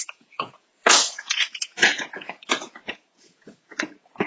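Plastic bagging crinkling and cardboard and plastic game pieces being handled, in an irregular string of short crackles and taps, the loudest about half a second in.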